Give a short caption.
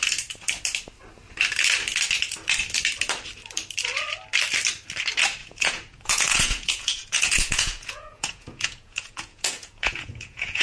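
Plastic model airplanes cracking and snapping as they are crushed underfoot by espadrille wedge sandals: dense runs of sharp cracks and crunches, broken by a few short pauses.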